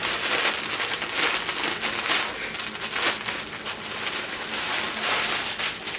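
Clear plastic garment bag crinkling and rustling as it is handled and opened to take out a dress, with sharp crackles about once a second. It dies down near the end.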